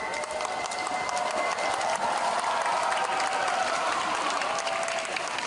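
Many voices cheering and whooping in overlapping rising and falling calls, with clapping and the splashes of a line of divers jumping into the pool together.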